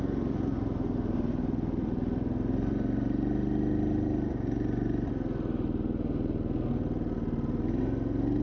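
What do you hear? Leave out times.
Predator 212 single-cylinder engine on a riding mower, running under load as the mower drives along, its pitch rising and falling repeatedly with the throttle and load.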